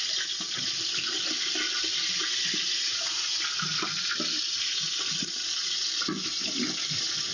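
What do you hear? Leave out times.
Metal ladle stirring and scraping in a large aluminium pot of cooked food, over a steady hiss.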